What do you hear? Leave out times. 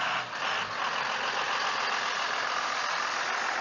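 Dodge Ram pickup truck engine running as the truck creeps through slush and standing meltwater on the ice, with a steady hiss throughout.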